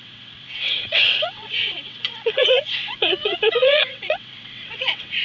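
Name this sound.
laughter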